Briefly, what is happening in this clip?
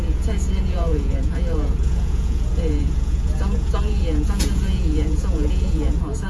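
Steady, loud low rumble of a coach bus heard from inside its cabin, with people's voices talking over it.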